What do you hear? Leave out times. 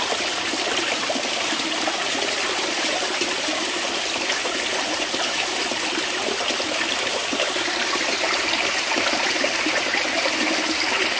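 A small stream trickling steadily over rocks.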